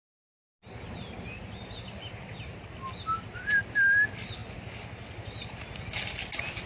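Silence for about a second, then faint outdoor ambience with birds chirping: several short rising chirps, the loudest about halfway through. A few light clicks near the end.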